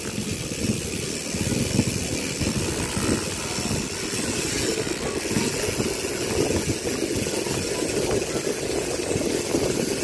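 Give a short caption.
Wind rushing over the microphone and tyre noise from a bicycle riding on a concrete road.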